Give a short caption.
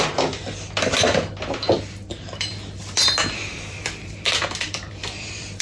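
Kitchen equipment being handled and set down on an electric cooker hob: a small mechanical kitchen scale and an electric hand whisk with metal beaters, making a string of knocks, rattles and clinks.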